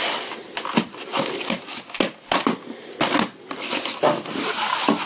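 VHS tapes in cardboard sleeves being handled and set down on a laminate floor: a string of clicks and taps with rustling between them, the sharpest two knocks a little past the middle.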